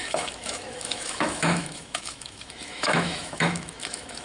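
Wooden spoon stirring thick creamed spinach in a stainless steel saucepan, knocking and scraping against the pan at irregular moments, about half a dozen times.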